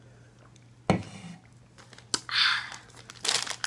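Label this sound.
snack wrapper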